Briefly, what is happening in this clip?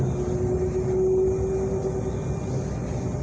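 SNCF Z 2N double-deck electric multiple unit (motor car Z 20831) standing with its onboard equipment running: a steady low hum with a whine that slowly rises in pitch.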